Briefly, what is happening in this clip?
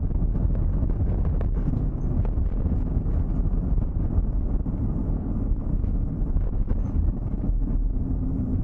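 Road and engine noise heard from inside a moving vehicle.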